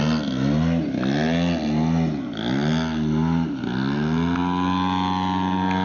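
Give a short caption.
Engine and propeller of a 35% Aeroworks Extra 260 radio-control aerobatic plane in flight.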